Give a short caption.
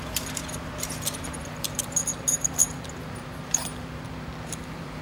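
Metal clinking and jingling of a lineman's climbing gear: belt D-rings, snaps and steel climbers knocking together as he buckles them on and straps to the pole. Underneath is a steady low drone of idling utility trucks.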